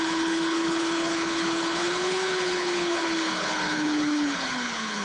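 Countertop blender motor running steadily through a thick strawberry-banana fruit smoothie. Its pitch rises a little midway, then falls as the motor slows down near the end.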